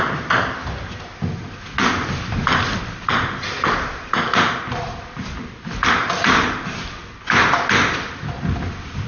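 A table tennis ball clicking off bats and the table in a string of sharp, ringing knocks, about one or two a second, with short pauses between runs.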